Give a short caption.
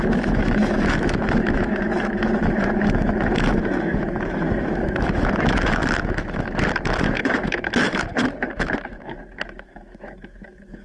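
Mountain bike rolling along a dirt singletrack: constant tyre noise with clicking and rattling as the bike goes over bumps, mixed with wind on the microphone.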